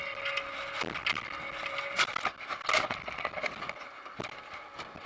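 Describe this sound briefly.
Potato harvester machinery running with a steady whine.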